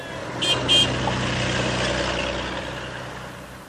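Street traffic: a motor vehicle passes, its engine and tyre noise swelling over the first second and slowly fading away. Two short high chirps sound about a second in.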